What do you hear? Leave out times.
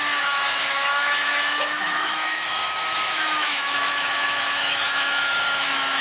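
Oscillating cast saw running continuously as it cuts through a child's arm cast, a steady, loud motor whine. Its pitch dips and recovers several times as the blade is worked along the cast.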